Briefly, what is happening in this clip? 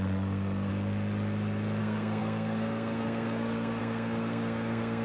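Portable fire pump (PFPN 10-1000) running under load.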